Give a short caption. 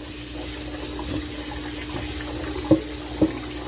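Rice being swished and washed by hand in a metal pot at the sink, with a few light knocks of hand against pot, over a steady hiss from a pressure cooker building pressure on the stove.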